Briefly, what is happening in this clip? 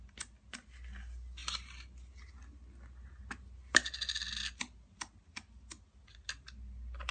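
Small plastic slime tubs and their lids clicking and knocking against a hard tiled surface as a lid is taken off.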